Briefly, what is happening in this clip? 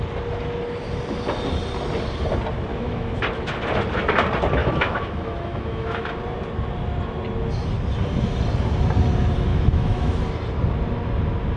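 Liebherr R950 SME crawler excavator's diesel engine and hydraulics working under load through a dig-and-load cycle, a continuous rumble with a steady whining tone.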